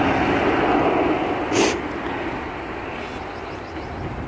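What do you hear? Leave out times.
A vehicle passing on the road.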